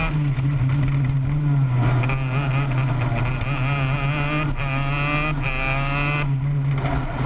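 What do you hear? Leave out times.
Racing kart engine heard close up from the kart itself, its pitch climbing under acceleration and falling away each time the driver lifts off, several times over.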